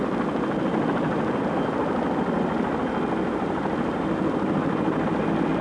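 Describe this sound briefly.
Tandem-rotor helicopter flying over.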